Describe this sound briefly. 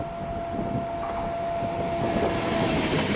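ICE high-speed train running past on the track beside the platform.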